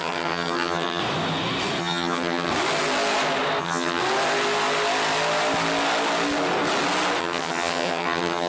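Grave Digger monster truck's supercharged V8 engine revving hard, its pitch rising and falling several times over a dense, loud noise.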